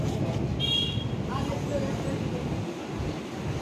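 Busy street background: a steady rumble of traffic with faint voices, and a brief high-pitched tone about a second in.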